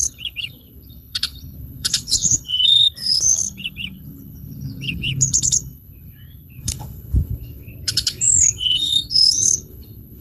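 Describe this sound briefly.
Cyornis blue flycatcher (tledekan) singing.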